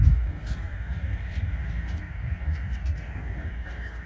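Katahdin sheep and lambs grazing close by, tearing and chewing grass: irregular crisp clicks over a low steady rumble.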